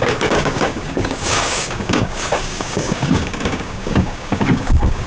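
Irregular knocks, clicks and clatter, with a brief hiss about one and a half seconds in and a few dull thumps near the end: handling noise as a stainless steel cup is picked up from among dishes and carried.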